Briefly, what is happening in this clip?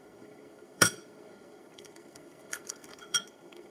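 Hard strikes against a glass mixing bowl.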